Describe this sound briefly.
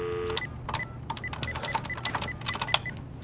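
Wall-mounted push-button telephone: the handset is lifted with a couple of clicks and a steady dial tone sounds.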